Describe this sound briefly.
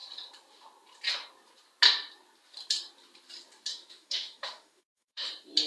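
Plastic ice cube tray being handled and ice cubes knocked loose: a long run of short, sharp cracks and clatters at irregular intervals.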